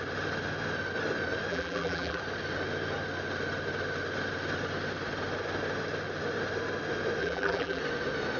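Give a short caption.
Honda VFR800's V4 engine running at a steady cruising speed, one even note with wind and road noise, heard from a helmet-mounted camera.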